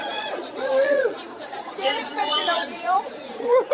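People's voices chattering and calling out in a large hall, with high, sliding exclamations.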